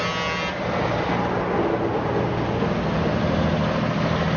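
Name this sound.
truck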